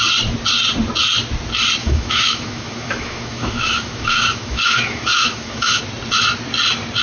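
Disposable double-edge safety razor scraping through lathered stubble in short, quiet strokes, about two a second.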